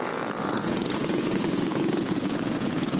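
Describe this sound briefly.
Mini bike engines running and revving, several at once, with the pitch rising and falling.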